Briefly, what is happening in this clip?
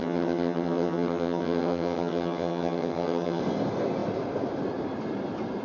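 Passenger train coaches rolling slowly past on departure: a steady rumble of steel wheels on the rails, with the clatter of wheels over rail joints.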